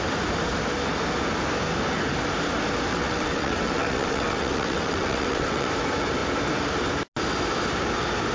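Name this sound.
room hum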